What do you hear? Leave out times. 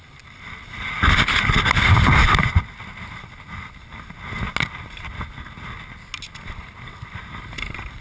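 Wind and movement noise on a helmet-mounted action camera's microphone as a skier moves over snow.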